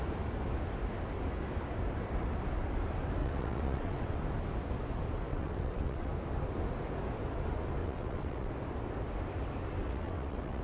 台東縣台東市 - The beach at night
Sitting on the beach, The sound of the waves at night, Zoom H6 M/S